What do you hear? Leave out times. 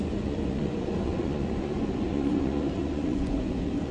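Airbus A320neo taxiing, heard from inside the cabin: a steady low rumble from the engines and the rolling wheels, with a faint hum that drifts slightly in pitch and a couple of light clicks.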